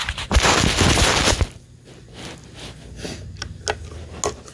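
Loud rustling and rubbing of the handheld phone for about a second, then a few faint clicks from hands working the screws on a Go-Ped engine's carburetor.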